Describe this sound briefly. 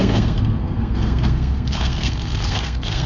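Snack packaging, plastic wrap and cardboard, rustling and crackling as it is handled and torn open, over a steady low hum.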